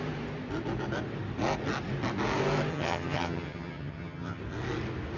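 Monster truck engine revving hard, its pitch rising and falling as the throttle opens and closes.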